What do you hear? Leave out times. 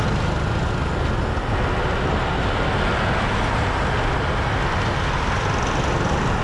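Road traffic noise heard from a moving vehicle: a steady low rumble of engines and tyres.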